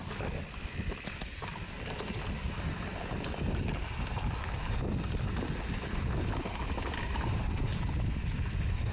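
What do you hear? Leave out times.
Wind buffeting the microphone of a handlebar-mounted camera on a moving mountain bike, over the rumble of tyres rolling on a dirt forest trail, with frequent short rattles and knocks from the bike over bumps.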